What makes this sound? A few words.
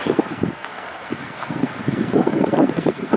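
wind noise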